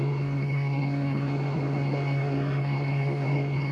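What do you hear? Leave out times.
Steady in-flight cabin noise of a Tupolev Tu-134B-3 airliner, its rear-mounted Soloviev D-30 turbofans running steadily: a deep hum under a rush of engine and airflow noise, with a thin, steady high-pitched whine.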